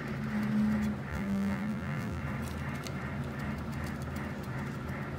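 Small electric tumbler turner motors running with a steady low hum and a regular, repeating whir. The hum swells for a second or so about half a second in.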